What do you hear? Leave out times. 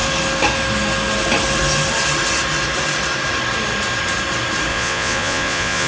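Electric pedicure drill spinning at about 10,000 rpm, its abrasive sanding cap working dry on the skin of the heel: a steady whine under a rasping hiss that rises and falls as the cap moves over the skin.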